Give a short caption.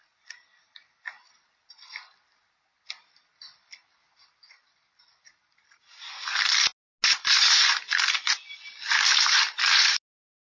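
Slime being stretched and pressed by hand.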